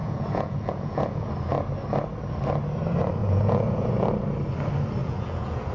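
A Scania V8 diesel tractor unit runs with a low, steady rumble while it drives slowly, swelling briefly a little past the middle. A regular ticking, about three times a second, runs alongside until about four seconds in.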